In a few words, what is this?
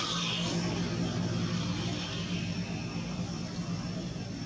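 engine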